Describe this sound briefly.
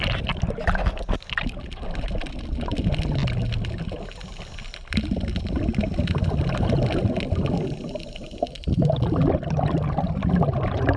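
Diver's exhaled air bubbling from the regulator, heard underwater.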